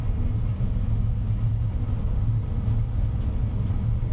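A steady low rumble with a drone in it, holding without let-up.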